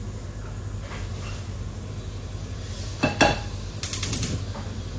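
Metal cookware handled on a gas hob: two sharp knocks of a pot with a brief metallic ring a little after three seconds in, then a quick run of about six clicks, over a low steady hum.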